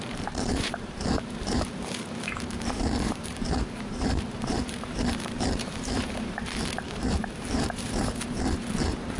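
Razor dragged in short scraping strokes close to the microphone, mimicking shaving, about two strokes a second in a steady rhythm.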